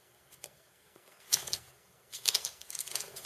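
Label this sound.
cat paws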